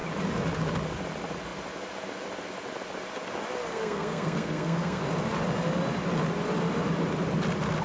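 Toyota Land Cruiser driving on a rough gravel track: a steady engine drone with crunching tyre and gravel noise. The engine note drops away about one and a half seconds in and comes back about three and a half seconds in, with a faint whine sliding in pitch.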